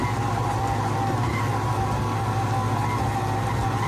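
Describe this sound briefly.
KitchenAid stand mixer's motor running as it beats thick batter.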